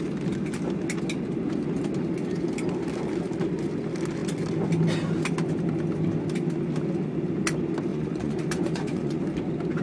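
Airliner cabin noise: a steady low rumble as the jet rolls on the ground, with scattered light clicks and rattles.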